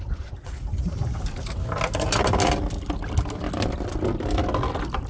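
Steady low rumble of wind and water around a small boat, with some water splashing as a boga is slipped back into the river by hand.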